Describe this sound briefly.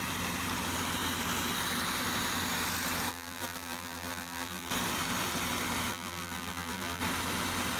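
Shop vac running steadily, pulling air through a PVC T adapter around a drill-press case trimmer, with a steady motor hum underneath.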